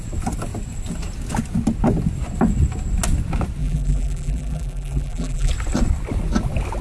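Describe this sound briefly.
Wooden paddle stroking through the water beside a small wooden boat, with scattered sharp knocks and a steady low rumble of wind on the microphone.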